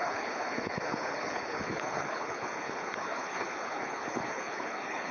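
Steady rushing of a small waterfall cascading into a rock pool, an even wash of water noise.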